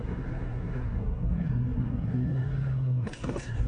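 A vehicle engine running steadily at a low idle, with a short clatter a little over three seconds in.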